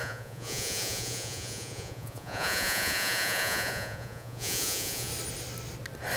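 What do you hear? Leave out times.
A woman's slow, deep, paced breathing, close to a body-worn microphone.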